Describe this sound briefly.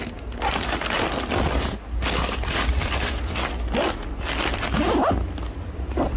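Plastic bag crinkling and a nylon backpack rustling as they are handled and packed, in a run of irregular bursts.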